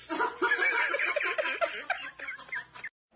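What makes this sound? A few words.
laughter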